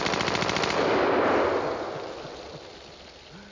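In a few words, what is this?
rifle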